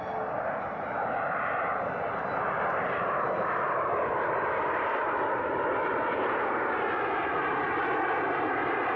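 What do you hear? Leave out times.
The twin General Electric F404 turbofans of a CF-188 Hornet fighter jet run loud and steady as it passes overhead.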